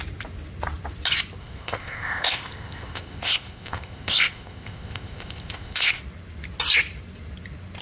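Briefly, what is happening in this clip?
Metal spoon clinking and scraping against a ceramic plate while it stirs raw chicken pieces in seasoning.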